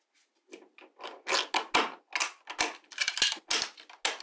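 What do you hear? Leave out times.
Small neodymium magnetic balls clicking and rattling as they snap together into rows and are pressed into a flat slab. The clicks come in bursts of quick, sharp snaps with short silent gaps between them, and a few longer, denser rattles.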